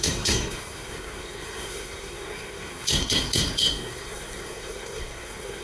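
A metal spoon knocking and scraping as tomato purée is spooned into a stainless-steel pressure cooker: three quick knocks at the start and four more about three seconds in. Meat and spices sizzle faintly in the pot underneath.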